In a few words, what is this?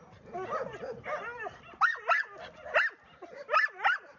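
dog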